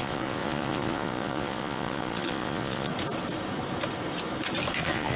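Steady road and engine noise inside a moving car, with a few sharp clicks or rattles in the last second and a half.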